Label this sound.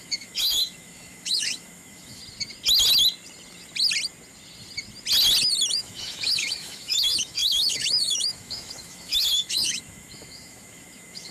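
whistling duck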